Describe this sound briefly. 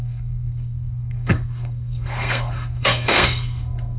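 Metal clinking and knocking as a motorcycle shock absorber is handled and set into a steel bench vise.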